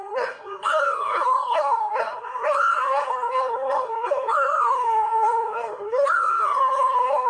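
Two dogs howling together, overlapping long howls that each rise quickly and then slide slowly down in pitch, a new one starting about every two seconds. The howling cuts off suddenly near the end.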